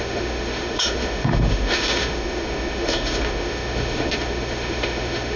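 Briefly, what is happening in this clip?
Scattered sharp metallic clinks and knocks of hand tools and the steel radio chassis being handled on a workbench, about half a dozen in all.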